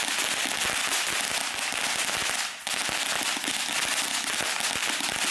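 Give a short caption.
Ground firework going off: a few sharp pops.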